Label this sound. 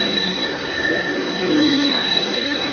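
vacuum cleaner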